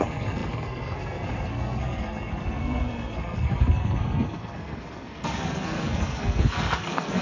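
Outdoor wind on a phone microphone with a low rumble, then after a cut about five seconds in, water surging and sloshing along a concrete canal shaken by the earthquake.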